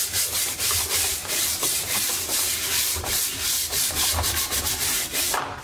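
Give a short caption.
Scouring pad and stiff bristle brush scrubbing the rust on a wet steel M35 helmet in long stretches of steady scrubbing.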